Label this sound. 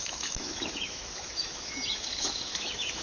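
garden hose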